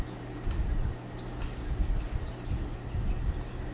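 Handling noise from drawing with a Sharpie marker on card stock: low bumps and rumbles of the hand and paper on the desk, a few faint short scratches of the marker tip, over a steady low hum.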